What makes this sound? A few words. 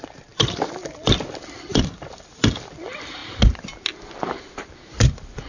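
pickaxe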